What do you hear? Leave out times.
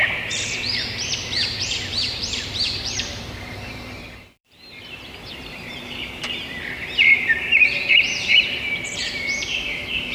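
Small birds chirping and chattering in quick bursts of rapid calls, with a faint steady hum underneath.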